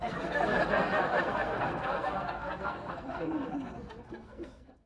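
People laughing, with voices overlapping. The sound fades and then cuts off to silence about five seconds in.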